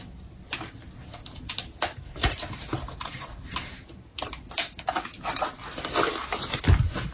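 Hard plastic portable cassette players being handled: scattered light clicks and knocks as a Sanyo MG31's casing is turned over and its cassette door worked. Near the end come a few louder knocks as a second player is picked up.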